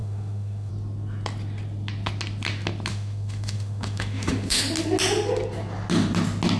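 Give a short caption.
Plastic wrapping of egg-shaped chocolate candies being handled and torn open.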